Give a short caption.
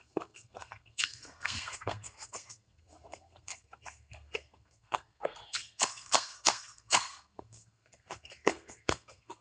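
Close-miked eating of chicken curry with rice, dal, green chili and cucumber: chewing and biting, with many quick, sharp mouth noises at an uneven pace.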